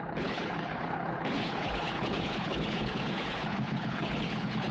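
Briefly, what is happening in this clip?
A low motor hum slowly growing louder.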